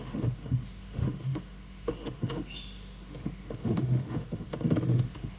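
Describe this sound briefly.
African grey parrot cracking and chewing an almond held in its foot.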